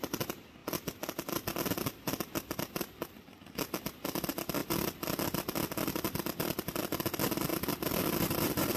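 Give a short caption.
Fireworks going off in a continuous rapid barrage: dense crackling and popping, with a few brief lulls.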